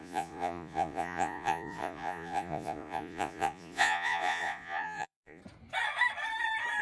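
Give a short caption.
Gamefowl roosters crowing over a steady din of clucking chickens.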